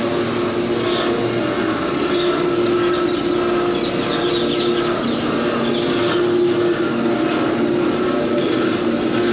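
Steady street traffic with a low droning engine tone, and small birds chirping in quick high twitters, most busily in the middle and again near the end.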